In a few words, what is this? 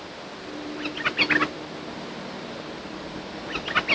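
bulbul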